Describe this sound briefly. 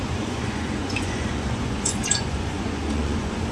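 Cooking oil poured by spoon into a hot metal pot on a gas stove, with a few light clinks of the spoon against the pot.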